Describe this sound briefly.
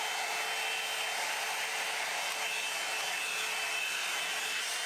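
Drybar Double Shot Oval blow-dryer brush running with a steady whir of its fan and blown air as it is drawn through a section of hair.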